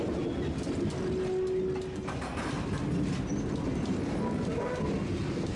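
A freight train rolls past close by: a diesel locomotive followed by loaded covered hopper cars, the wheels clattering over the rails, with a short squealing tone about one and a half seconds in.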